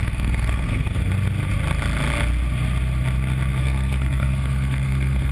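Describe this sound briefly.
Small mini race car's engine running hard at a steady high speed, heard on board.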